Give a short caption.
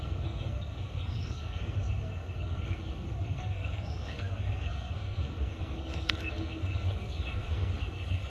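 Outdoor ambience: a steady low rumble under scattered short, high chirps of small birds.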